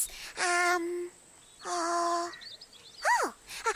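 A puppet character's voice making wordless sounds: two steady held notes, then a short call that rises and falls in pitch near the end.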